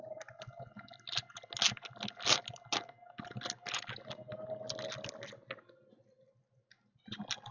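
Foil trading-card pack wrappers crinkling and cards being handled, a rapid, irregular series of crackles and clicks that stops briefly about five and a half seconds in and starts again near the end.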